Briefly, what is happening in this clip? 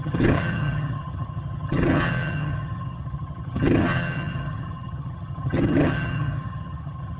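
Yamaha SRX600's air-cooled single-cylinder engine running through an aftermarket Yoshimura exhaust, given sharp throttle blips that each rev up and fall straight back to idle.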